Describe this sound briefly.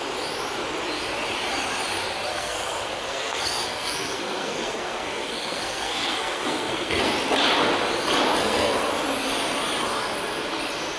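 Electric 1/10-scale RC touring cars with 17.5-turn brushless motors racing past, their motors whining up and down over steady tyre noise, echoing in a sports hall.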